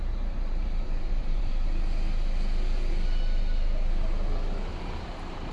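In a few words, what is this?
car engine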